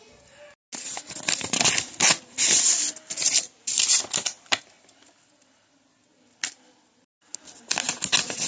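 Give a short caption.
Sheets of drawing paper being handled and moved about, rustling in two long spells, with a few sharp clicks in between.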